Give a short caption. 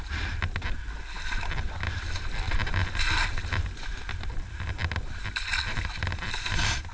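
IRBIS Mukhtar motor tow tug driving through shallow flood water, a dense rumbling and splashing noise.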